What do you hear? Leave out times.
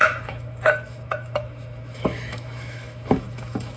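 Wooden spoon knocking and scraping against a bowl and a stainless steel stockpot while blackberry pulp is scraped into the pot and the berries are stirred: about ten sharp, irregular knocks with a short ring.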